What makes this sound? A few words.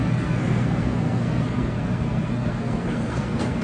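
kitchen machinery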